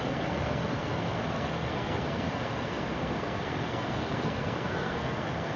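Steady, even rushing noise with no bird calls or other distinct sounds.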